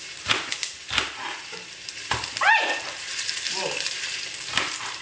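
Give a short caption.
Garlic sizzling in hot oil in a stainless steel pan, a steady hiss that fades slowly, the garlic on the point of burning. A knife strikes a cutting board several times as a red onion is sliced.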